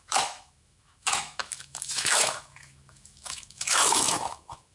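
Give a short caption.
Slime being squeezed, pressed and pulled apart by hand, a mix of many slimes including foam-bead slime: irregular crackling, crunching and sticky tearing sounds in uneven bursts.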